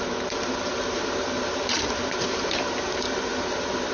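A few sharp, separate clicks of small hand tools at work on a circuit board while a capacitor is fitted, the loudest about two seconds in, over a faint steady hum.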